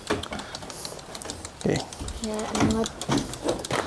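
Quick, irregular light clicks and taps as a goat is lifted out of a wooden crate: its hooves and the crate's wooden slats knocking.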